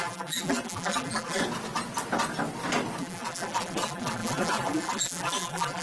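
Small fire of dry leaves crackling in a barbecue grill: irregular sharp snaps and pops, several a second.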